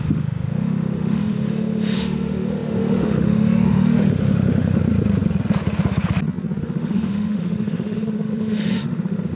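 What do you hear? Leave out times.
Suzuki DR350 dirt bike's single-cylinder four-stroke engine revving while ridden on a dirt trail, its pitch rising and falling with the throttle.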